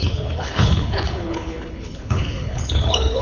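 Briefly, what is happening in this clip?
Indoor volleyball play in an echoing gym: the ball being hit and landing in sharp smacks, with players and spectators calling out.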